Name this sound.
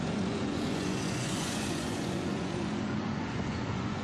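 traffic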